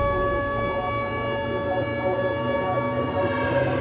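A steady, held siren-like tone with many overtones that fades out near the end.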